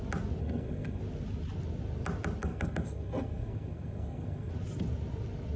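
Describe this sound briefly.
Light, sharp clicks and taps on the clear plastic bubble of a cat bed with a kitten inside.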